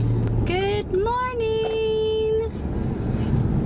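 Steady low road and engine rumble inside a moving car. About a second in, a voice holds one long drawn-out note for roughly a second.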